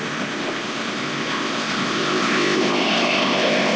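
Steady engine hum of a motor vehicle, growing louder from about two seconds in.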